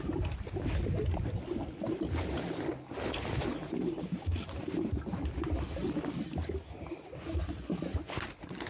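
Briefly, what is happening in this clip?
Gusty wind buffeting the microphone in an uneven low rumble.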